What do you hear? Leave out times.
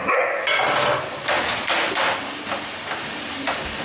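Alaskan Malamute puppy shouting.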